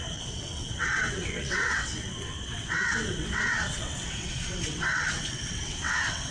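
A bird calling: seven short calls, mostly in pairs, one pair about every two seconds, over a faint steady high-pitched tone.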